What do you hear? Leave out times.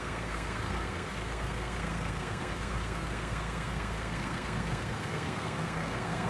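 Truck engine running steadily to power the hydraulics of a truck-mounted knuckle-boom crane as its boom is raised and extended.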